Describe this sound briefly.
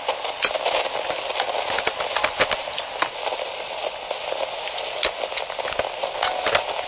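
Vintage portable radio static: a steady, thin hiss with frequent sharp crackles and pops scattered through it.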